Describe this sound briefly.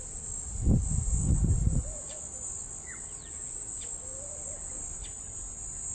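A steady, high-pitched chorus of insects chirping, with a few low thumps on the microphone.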